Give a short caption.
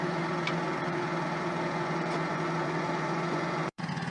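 Mini excavator's engine running steadily at an even idle-like pace, a constant low drone with a few faint knocks and scrapes from digging.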